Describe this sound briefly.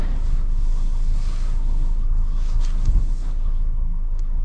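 A steady low rumble, with a few faint knocks as someone settles into the driver's seat of a car.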